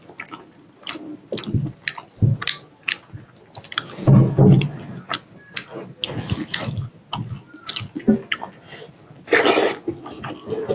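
Close mouth sounds of a man chewing rice and dal with his mouth open: frequent short wet lip smacks and clicks, with a couple of louder, longer squelchy bursts about four seconds in and near the end. His fingers mixing the wet rice in a steel plate add soft squishing.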